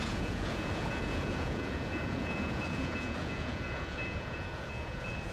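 Freight train cars rolling past, a steady rumble of steel wheels on rail with a few faint clicks near the start. A thin, high, steady whine comes and goes above the rumble.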